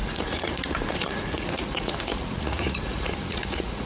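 Close-miked chewing of food: a person eating with short, wet mouth clicks, busiest in the first two seconds and thinning out towards the end.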